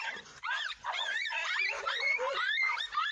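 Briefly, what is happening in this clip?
A pack of dogs barking and yelping almost nonstop, many short overlapping calls from several dogs at once, as they attack a cornered lizard.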